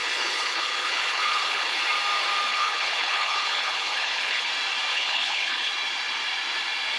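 Passenger coaches rolling away along station tracks: a steady rush of wheel-on-rail noise that slowly fades, with faint high squealing tones from the wheels over the middle seconds.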